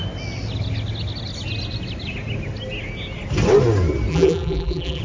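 Suzuki motorcycle engine idling with birds chirping, then revved a couple of times about three seconds in, each rev falling back.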